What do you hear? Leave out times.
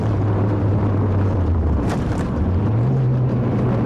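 Alfa Romeo 156 2.0 Twin Spark's four-cylinder engine pulling the car along, over steady road and tyre noise.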